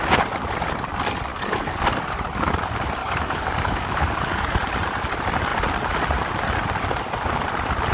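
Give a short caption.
Steady wind rush buffeting the microphone with road noise from a motorcycle moving at speed.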